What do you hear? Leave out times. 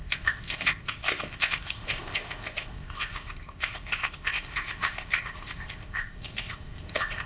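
Typing on a backlit mechanical computer keyboard: quick runs of key clicks broken by short pauses, over a faint steady low hum.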